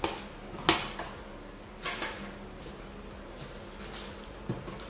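Handling noises: a few light clicks and knocks, a sharp tap about a second in, and a brief rustle of paper and plastic packaging around two seconds in.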